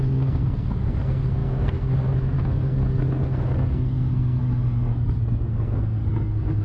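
Suzuki GSX-R1000 inline-four running through an Akrapovic full exhaust at a steady cruising engine speed, with wind rushing over the microphone. The engine note drops slightly near the end.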